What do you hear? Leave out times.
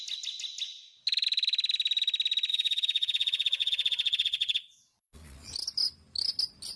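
High-pitched animal trilling from a songbird-training (masteran) recording.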